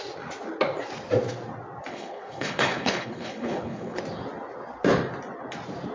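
Plastic air filter box of a Honda CD70 motorcycle being worked loose and pulled from the frame by hand: scattered knocks, clicks and scrapes, with one sharp knock about five seconds in.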